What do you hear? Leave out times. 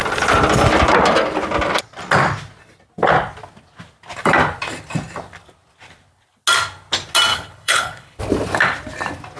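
Scraping and knocking.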